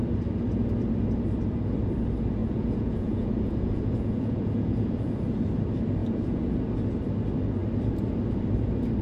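Steady road and engine noise heard inside a car's cabin while driving at highway speed: a constant low rumble with a steady drone.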